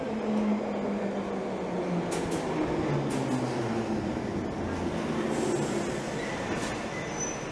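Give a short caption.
London Underground trains running through station platforms.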